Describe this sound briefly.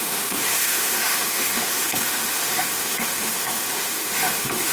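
Tomatoes, green chillies and potatoes sizzling in a metal pot while a metal spoon stirs them, clicking and scraping against the pot.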